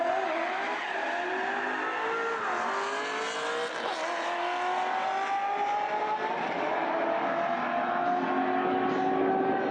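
A BMW SUV and a Chevrolet Corvette accelerating hard down a drag strip from a standing start. Their engines rev up through the gears, the pitch climbing and dropping back at each shift, with several engine tones overlapping.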